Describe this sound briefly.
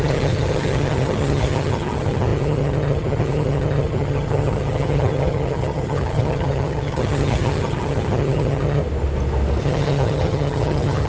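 Heavy diesel earthmoving machinery running steadily under load: a deep, continuous engine rumble with a steady hum and some light clanking.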